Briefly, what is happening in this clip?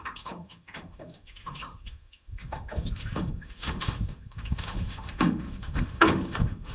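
Water sloshing and dripping around a metal boat.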